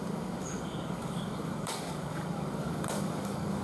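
Two short, sharp clicks about a second apart over a faint, steady background hum.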